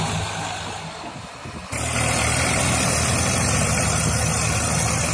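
Swaraj 744 FE tractor's diesel engine running steadily. It fades a little about half a second in, then comes back suddenly louder about one and a half seconds in and holds steady.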